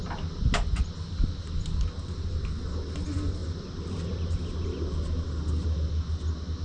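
Insects droning steadily in an even, high tone over a low rumble, with a few sharp clicks about half a second in.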